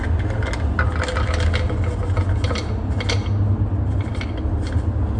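Plastic vitamin container being handled and opened: irregular small clicks and rattles, over a steady low hum.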